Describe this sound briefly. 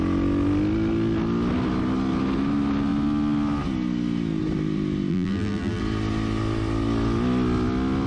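Kawasaki KLX300R dirt bike's single-cylinder four-stroke engine being ridden, its pitch rising and falling again and again as the throttle is opened and closed and the rider shifts.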